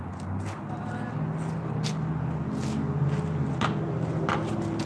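Basketball bouncing on concrete, a few sharp thuds with the three loudest near the end about two-thirds of a second apart, over a steady low hum.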